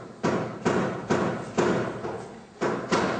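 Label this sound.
thumps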